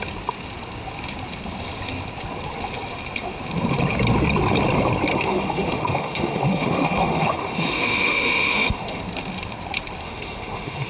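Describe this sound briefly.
Scuba diver breathing through a regulator underwater.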